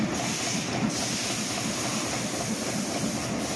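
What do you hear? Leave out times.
Double-line side-welding and bottom-sealing plastic bag machine running: a steady mechanical clatter.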